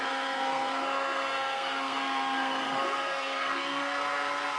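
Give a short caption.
Router on a homemade CNC machine whining steadily as its bit cuts pockets into a wooden guitar body blank.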